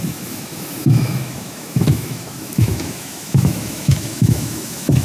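Footsteps on wooden trail steps: about nine dull thuds, a little under one a second.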